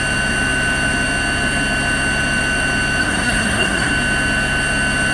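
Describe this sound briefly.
Steady helicopter engine and rotor noise: a high turbine whine with several steady tones over a constant rushing hum, unchanging throughout.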